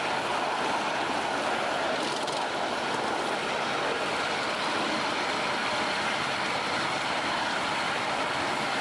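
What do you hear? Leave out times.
Ride-on miniature railway train rolling along its track.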